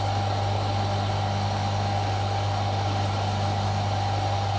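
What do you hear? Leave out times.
Steady electrical hum and fan whir from the bench equipment while SMD pads are soldered, with a few faint ticks.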